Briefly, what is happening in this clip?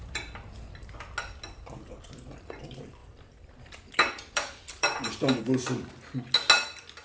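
Spoons and forks clinking, knocking and scraping against bowls and plates as several people eat quickly, in an irregular run of sharp clicks, with a few short murmurs between them.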